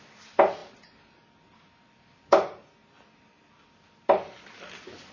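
Three steel-tip darts striking a Winmau Blade 4 bristle dartboard, one sharp thud about every two seconds.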